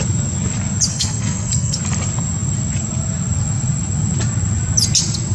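Outdoor forest ambience: a steady, thin, high-pitched insect whine over a low rumble. Short, sharp high squeaks break in briefly about half a second in and again, louder, near the end.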